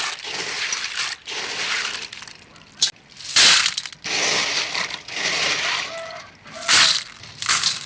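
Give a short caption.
Handfuls of tiny sea snails being scrubbed together by hand in a steel bowl of water. The hard shells clatter and clink against each other and the bowl, with water sloshing and irregular sharp clicks.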